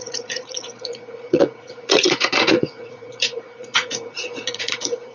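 Coffee poured from a plastic bottle into a paper cup, then small clicks and knocks as the bottle and cup are handled on a stone-look counter, with a louder cluster of knocks about one to two seconds in.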